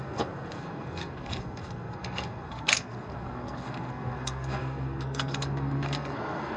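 Hands unscrewing and handling the plastic cap and dipstick of a fire engine's power steering fluid reservoir to check the level: a run of small clicks and scrapes, with one sharp click about two and a half seconds in. A low steady hum lies underneath until about five and a half seconds in.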